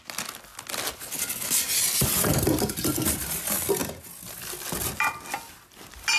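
Bubble wrap and plastic packaging rustling and crinkling as hands shift wrapped metal gym parts in a cardboard box, loudest in the middle, with a couple of sharp clinks near the end.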